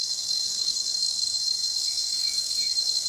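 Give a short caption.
Steady high-pitched insect chorus with scattered bird whistles over it: clear falling whistles and a few short rising chirps.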